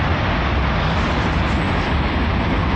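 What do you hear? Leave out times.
Steady low rumble and hiss of outdoor background noise.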